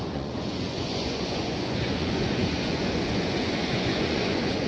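Sea surf washing up a sandy beach: a steady rushing noise that swells about half a second in, with wind on the microphone.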